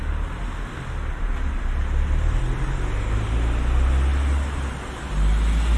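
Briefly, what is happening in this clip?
City street traffic: cars passing one after another, their tyre noise swelling and fading several times over a steady low rumble.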